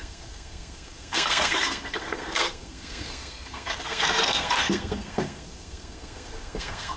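Metal tools clinking and rattling as they are handled and rummaged through, in two short bursts with a few lighter clicks near the end.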